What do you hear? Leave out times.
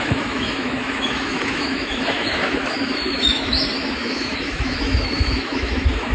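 A shallow mountain stream running steadily over rocks.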